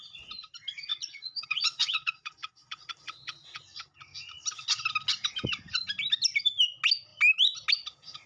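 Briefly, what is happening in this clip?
Pied fantail singing.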